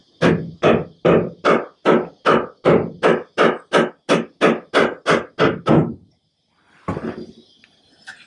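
Rubber mallet striking a wooden chair leg in a quick, even run of about sixteen blows, roughly three a second, knocking a doweled joint apart. One more single knock follows about a second later.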